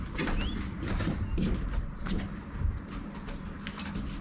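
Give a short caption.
Footsteps and light knocks on a timber verandah deck, heard as irregular clicks and thuds over a low rumble.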